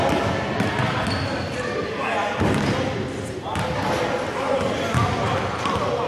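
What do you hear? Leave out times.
Basketball bouncing on a hardwood gym floor at irregular moments, with indistinct voices talking throughout in a large gymnasium.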